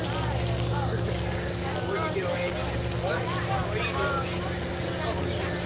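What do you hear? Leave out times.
A school bus's engine running with a steady drone, heard from inside the bus under continual indistinct chatter of passengers.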